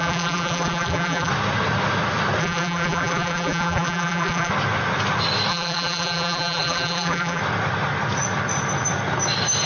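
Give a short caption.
KiHa 40 diesel railcar running along the line.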